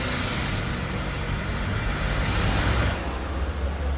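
Road traffic noise: a steady low rumble with a rushing hiss, as of a passing car, that fades away over about three seconds.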